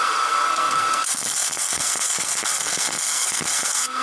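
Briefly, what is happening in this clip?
MIG welder crackling and hissing in short runs that stop and start again several times: stitch welding a steel roll bar base plate to the floor sheet metal an inch and a half to two inches at a time.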